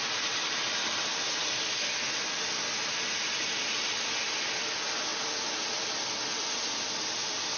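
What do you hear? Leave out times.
6000 W fiber laser cutting machine cutting 15 mm brass plate: a loud, steady hiss of the cut and the assist-gas jet at the nozzle.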